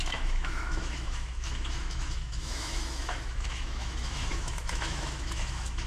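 Handling noise and movement of a body-worn camera over a steady low rumble, with scattered sharp clicks and knocks.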